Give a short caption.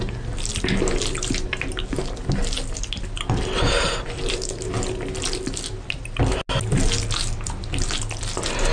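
Close-miked wet mixing sounds of fingers working rice into oily mutton curry gravy on a steel plate, with many short clicks.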